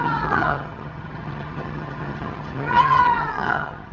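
A person's high-pitched wailing cry, twice: each a single drawn-out call falling in pitch, under a second long, the first right at the start and a louder one about three seconds in.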